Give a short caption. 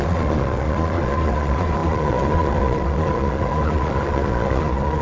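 Postojna Cave's electric tourist train running along its narrow-gauge track.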